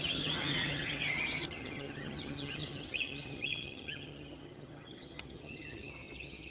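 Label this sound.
bird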